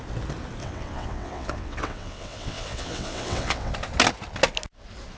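Skateboard wheels rolling on concrete, with sharp wooden clacks of the board as it is popped, lands and slaps the ground. The loudest clacks come about four and four and a half seconds in, during a kickflip attempt at the top of a set of stairs.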